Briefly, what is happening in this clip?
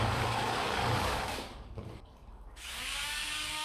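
Handheld power tool cutting through the old sewer riser pipe.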